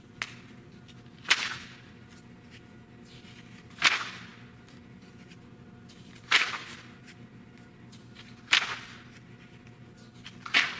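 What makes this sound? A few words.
page turning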